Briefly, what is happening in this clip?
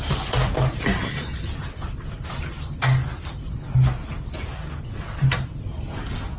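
Boiled shellfish shell being cracked and peeled by hand: faint rustling with a handful of short, sharp clicks and crackles.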